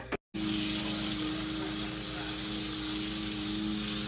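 Steady hum of a kitchen range hood exhaust fan, two low droning tones over an even hiss, starting abruptly after a short dropout about half a second in.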